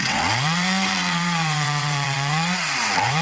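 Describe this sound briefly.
Modified Stihl MS 440 two-stroke chainsaw at full throttle cutting into a large fir trunk.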